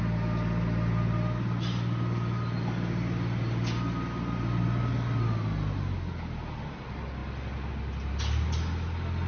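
Farm tractor's diesel engine running steadily, its pitch dropping and shifting a little past halfway through as the engine speed changes. A few sharp clicks are heard over it.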